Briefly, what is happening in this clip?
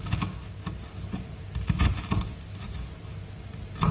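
Kitchen knife chopping frozen okra on a wooden cutting board.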